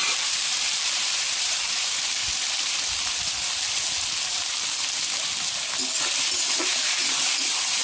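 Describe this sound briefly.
Potato, tomato and shallot pieces frying in hot oil in a metal wok, a steady sizzle with the scrape of a spatula stirring them.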